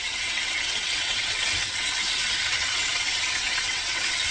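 Chicken pieces frying in a pot of hot oil, a steady sizzle as they brown after being turned over.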